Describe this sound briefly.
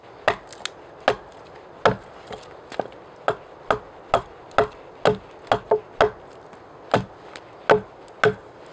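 Axe blade chopping into a log, hewing it flat.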